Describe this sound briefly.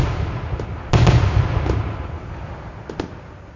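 Aerial firework shells bursting: a string of sharp bangs, each trailing off in a fading rumble, with lighter pops between them.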